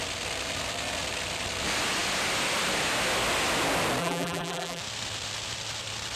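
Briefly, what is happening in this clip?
Two drag race cars' engines running at the starting line.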